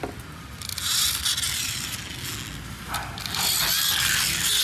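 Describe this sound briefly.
Handling noises of a small plastic toy car: a few clicks and knocks as it is picked up and turned in the hand, with two stretches of rustling.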